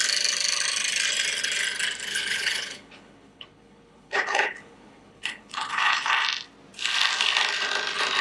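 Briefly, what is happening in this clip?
Bowl gouge cutting a spinning square blank of green maple on a wood lathe, an interrupted cut across the corners, with shavings flying.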